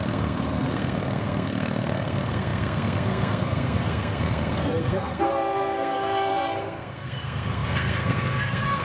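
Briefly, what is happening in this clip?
Florida East Coast freight train's lead GE ES44C4 diesel locomotives approaching with a steady engine rumble.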